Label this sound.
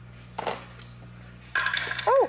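child voice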